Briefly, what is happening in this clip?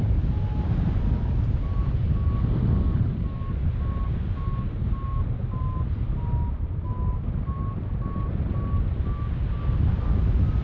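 Wind rushing over the microphone in flight.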